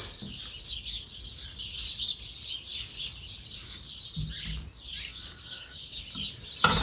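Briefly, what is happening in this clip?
Tortilla wrap frying in a nonstick frying pan: a steady fine crackling sizzle.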